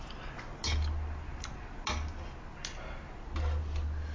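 Chopsticks clicking against a metal pot, about four sharp separate clicks roughly a second apart, with soft low handling rumbles between them.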